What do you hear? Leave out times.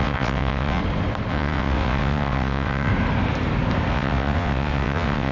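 Steady low rumble of outdoor background noise.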